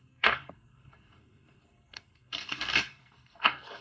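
A new oracle card deck being riffle-shuffled by hand on a table, in three bursts of rapid card flutter: a sharp one about half a second in, a longer one about two and a half seconds in, and a shorter one near the end.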